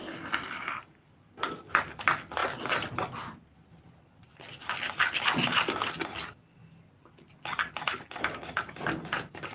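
A spoon stirring a foamy shaving-foam and glue slime mix in a bowl, scraping and clicking in four bursts of quick strokes with short pauses between.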